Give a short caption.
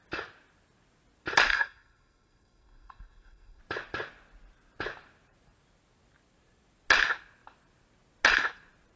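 Pistol-caliber carbine firing at a shooting stage.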